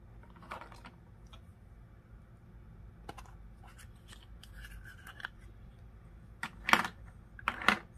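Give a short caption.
Small hard-plastic toy capsules and figurines being handled: scattered clicks and snaps of plastic lids and parts, with brief rubbing and scraping between them.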